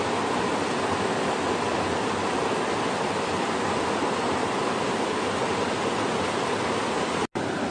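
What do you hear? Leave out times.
A rocky stream and small waterfall running steadily: an even, unbroken hiss of water.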